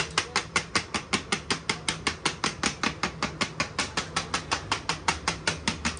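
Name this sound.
chopping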